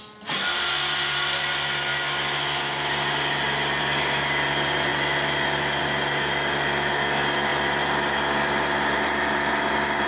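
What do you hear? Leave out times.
Vacuum-forming machine at work.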